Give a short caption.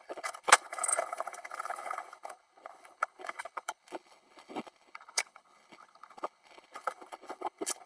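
Metal hand tools clinking, knocking and scraping on the parts of a Faema Faemina lever espresso group as it is taken apart.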